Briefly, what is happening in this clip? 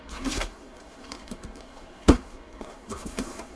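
Handling noises.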